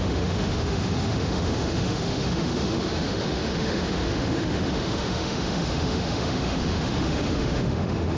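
Loud, steady noise of a skydiving jump plane in flight: its engine running and wind rushing in through the open jump door.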